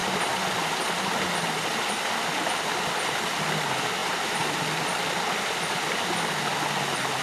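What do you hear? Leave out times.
Steady rush of a waterfall pouring into a river pool.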